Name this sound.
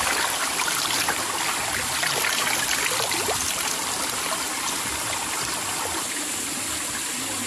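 stream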